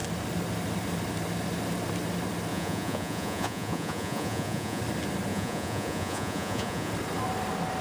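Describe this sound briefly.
Chevy Silverado 2500 HD pickup's engine idling steadily close by as the truck backs away from its unhooked Western Pro Plow.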